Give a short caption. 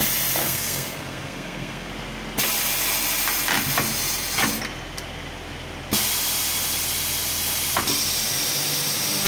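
PVC window corner-cleaning (deburring) machine running its cycle. A steady motor hum runs throughout, while pneumatic cylinders clunk and let out repeated bursts of air hiss.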